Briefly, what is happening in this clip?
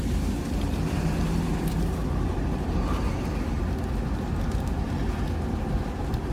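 A 1991 Mercedes-Benz R129 SL driving.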